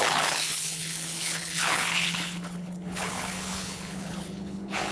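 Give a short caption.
Plastic wrap being pulled off its roll in long stretches and wound around moving blankets, a hissing, crackling tear that repeats with short pauses.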